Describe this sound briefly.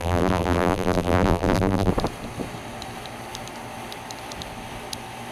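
Heil heat pump's outdoor unit running in cool mode: a steady hum from the compressor and the three-blade condenser fan, with a faint steady tone.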